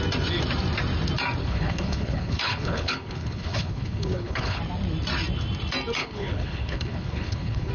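Omelette sizzling on a hot flat griddle while a wide metal spatula scrapes and clacks against the plate, about eight sharp strokes at uneven spacing over the steady frying hiss.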